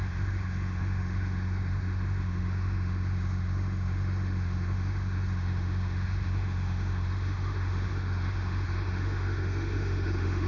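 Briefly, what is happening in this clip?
2005 Honda CBR1000RR's inline-four engine idling steadily.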